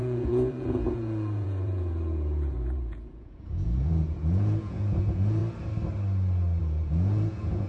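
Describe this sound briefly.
BMW 330i G20's turbocharged four-cylinder engine revved again and again through its M-Sport exhaust, with sharp pops and crackles as each rev falls away.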